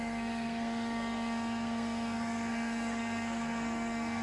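Steady mechanical drone: one strong low hum with a stack of fainter steady tones above it, holding at an even level throughout.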